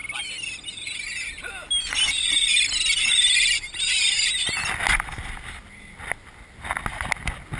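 Gulls calling, their cries thickening into a dense chorus about two seconds in. From about five seconds on, a series of sharp knocks and bumps.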